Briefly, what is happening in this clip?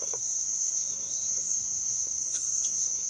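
Steady, high-pitched chorus of insects, with a few faint, scattered clicks and knocks.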